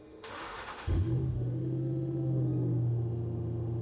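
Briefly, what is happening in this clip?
Cold start of a 2005 Ford Mustang GT's 4.6-litre V8 through a Steeda exhaust.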